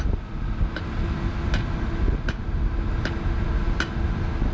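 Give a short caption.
Komatsu PC220 LC excavator's diesel engine running steadily with a steady hum from its hydraulics.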